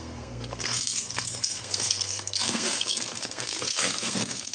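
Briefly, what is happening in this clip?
Plastic parcel packaging being handled and pulled open close to the microphone.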